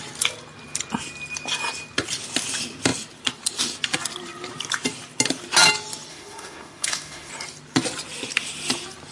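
People eating fish and rice with their fingers from steel plates: wet chewing and mouth noises with many short clicks and scrapes of fingers on the plates. One louder sharp noise comes a little under six seconds in.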